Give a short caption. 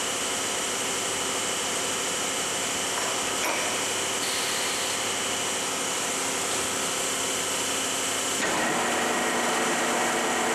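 Lucas 441B-72 horizontal boring mill running: a steady mechanical whir with several whining tones.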